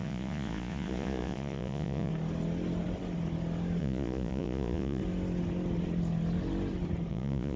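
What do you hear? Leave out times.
Side-by-side off-road vehicle's engine running on a rocky dirt trail, its note stepping up and down between two pitches as the throttle changes, over a rough rumble from the uneven ground.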